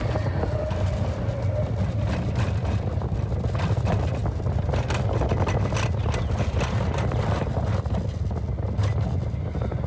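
Expedition Everest roller coaster train running fast along its track: a steady low rumble with frequent short clacks from the wheels on the rails.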